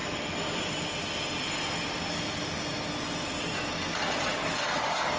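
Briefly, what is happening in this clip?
ACCURL MS8 hydraulic guillotine shear's hydraulic pump and motor running with a steady hum.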